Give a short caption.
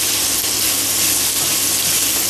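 Diced pork belly sizzling in a hot frying pan while a wooden spatula stirs and turns it, a steady frying hiss with light scraping.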